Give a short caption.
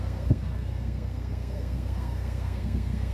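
Outdoor seaside ambience: a steady low rumble of wind on the microphone and surf, under faint chatter from a crowd of visitors.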